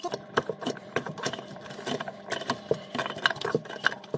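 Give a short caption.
Metal spanner clicking and scraping on the rusty fixing nut and hose connectors under a basin mixer tap as they are undone: many sharp metallic ticks.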